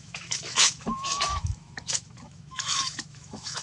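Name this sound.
macaque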